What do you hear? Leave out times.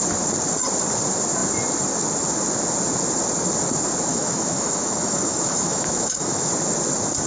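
Fast mountain stream rushing over rocks, a steady hiss. Now and then comes a sharp click of a steel bar or chisel striking rock as a crevice is worked for gold-bearing material, about half a dozen times.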